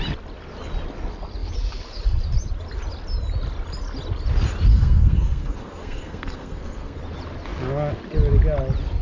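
A small bird singing a run of short, high chirps, several a second, for a few seconds, over the steady rush of a shallow stream. There are low rumbles on the microphone, and a voice speaks briefly near the end.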